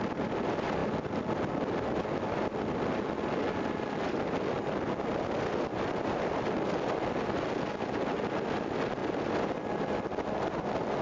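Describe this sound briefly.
Loud, steady rush of airflow over the microphone of a camera riding on a Multiplex EasyStar RC plane in flight, with the thin whine of the plane's electric motor and propeller fading in and out several times.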